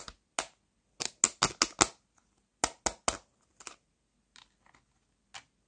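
Hard plastic toy food pieces, a cheese slice and salami rounds, clicking and tapping against each other as they are handled. The clicks are sharp and separate, with a quick run of them about a second in and fainter, sparser ones after.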